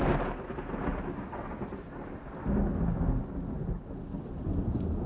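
Thunder rumbling. It starts suddenly, dies down into a long low rumble, and swells again about three seconds in.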